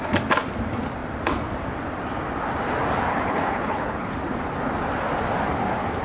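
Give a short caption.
Kick scooter's small hard wheels rolling on concrete pavement, a steady rumbling rattle with sharp clacks now and then.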